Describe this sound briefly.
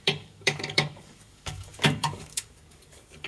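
Irregular metal clicks and clinks of a wrench working the park brake air line fitting loose from an air brake chamber.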